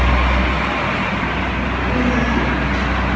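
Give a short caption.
Steady low background hum and room noise, with no distinct events.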